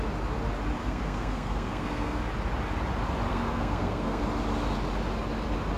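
Steady outdoor background rumble, like distant road traffic, with a faint humming tone that comes and goes.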